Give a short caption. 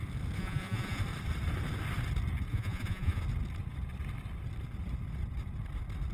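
Land sailer moving across a dry lake bed: a steady low rumble and rush of wind and rolling over the hard ground.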